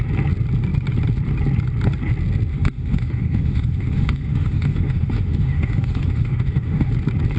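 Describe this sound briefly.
Steady low rumble of a mountain bike's knobby front tyre rolling over a gravel road, picked up by a camera mounted on the front fork, with scattered small knocks and rattles from bumps.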